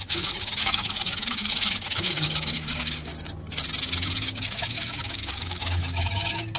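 Steel blade scraping rust off the steel frame of an old jewelry rolling mill by hand, in long strokes with short breaks between them.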